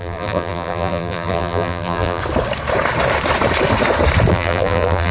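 A dog splashing as it runs through shallow water. The splashing starts about half a second in and is loudest a few seconds later.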